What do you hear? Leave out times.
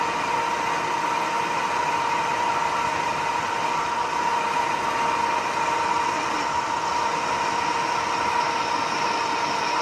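Metal lathe running with a steady whine, its chuck spinning a metal bar as the tool turns it down to a smaller diameter in a step.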